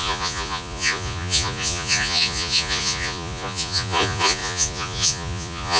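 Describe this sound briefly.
Close-miked eating sounds of a person sucking and biting meat out of a cooked lobster claw shell: wet mouth clicks and chewing.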